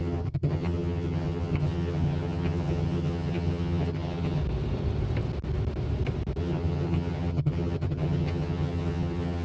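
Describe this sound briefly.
Steady low rumble of a car driving on a wet highway, heard inside the cabin: tyres on the wet road and running noise, with a steady hum.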